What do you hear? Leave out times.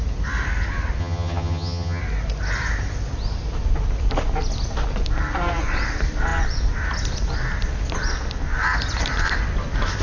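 Birds calling in the trees: repeated harsh caws and many short, high chirps scattered through, over a low steady rumble.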